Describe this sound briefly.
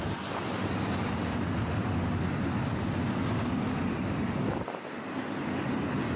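Double-stack container freight train rolling past, its cars rumbling along the rails, mixed with gusting wind buffeting the microphone that swells and dips.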